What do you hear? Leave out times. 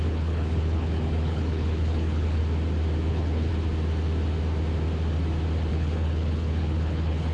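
Cessna 172RG Cutlass's four-cylinder engine and propeller droning steadily in flight, heard inside the cabin.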